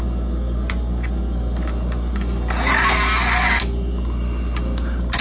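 Fleischmann 6052/6652 model railway turntable's electric drive running, turning the bridge steadily with a low hum and scattered light clicks. Power is held on, so the bridge runs on past its stopping positions instead of halting.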